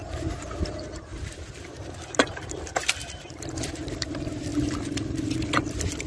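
Hands digging and scooping in soft wet mud: irregular squelching and patting with a few sharp clicks. A faint steady hum comes in about three and a half seconds in.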